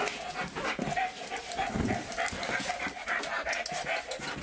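German Shepherd-type police dog panting and sniffing rapidly as it searches, with a thin steady tone underneath.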